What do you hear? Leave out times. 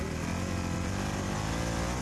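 Dirt bike engine running steadily.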